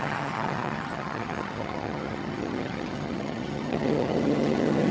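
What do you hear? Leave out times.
Tatra KT8D5 articulated tram approaching and passing close by.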